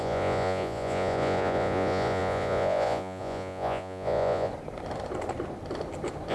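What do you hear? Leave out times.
Tall grass rustling and brushing against a gun-mounted camera as the gun pushes through it.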